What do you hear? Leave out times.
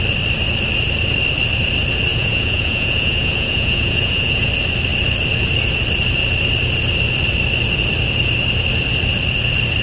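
Steady forest insect chorus: several unbroken high-pitched trills sustained at even loudness, over a low steady rumble.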